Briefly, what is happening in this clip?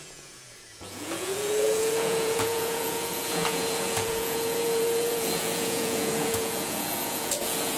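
Samsung Easy 1600 W canister vacuum cleaner switched on.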